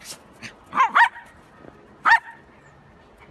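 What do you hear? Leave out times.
Small dog barking in high-pitched yaps during a play-fight: about eight short barks, some in quick pairs, with pauses between.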